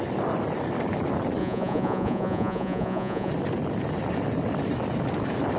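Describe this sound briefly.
Wind rushing over the microphone and mountain bike tyres rolling over loose, sandy dirt on a descent.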